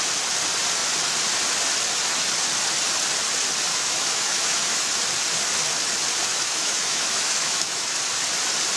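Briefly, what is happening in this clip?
Waterfall cascading over boulders into a river: a steady, even rushing hiss of falling and splashing water.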